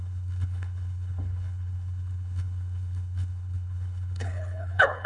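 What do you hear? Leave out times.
A steady low hum.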